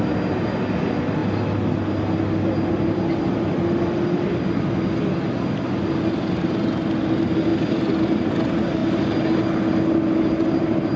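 Jet airliner engines running at taxi power: a steady rushing noise with a held tone that steps slightly higher about two seconds in.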